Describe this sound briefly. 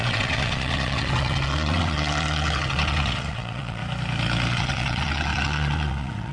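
Heavy earthmoving machinery's diesel engine running under load, its pitch rising and falling now and then.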